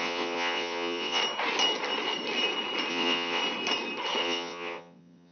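Three stainless steel cups being slid and shuffled across a hard floor: a continuous scraping with metallic clinks and a faint ringing of the steel. It stops suddenly about four and a half seconds in.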